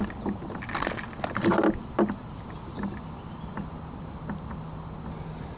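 A handful of sharp knocks and rustles in the first two and a half seconds as a bass is handled and weighed on a handheld scale in a kayak, then only quiet background with a faint low hum.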